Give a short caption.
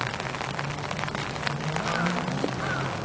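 Indistinct, distant voices murmuring, with a few short bird calls scattered through and light rain ticking.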